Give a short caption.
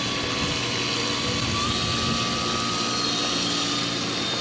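Radio-controlled model tugboat's motor running with a steady high whine over the hiss of its wash, the pitch stepping up and down as the throttle changes.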